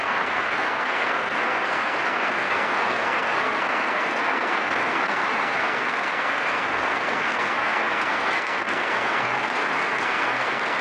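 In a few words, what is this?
applause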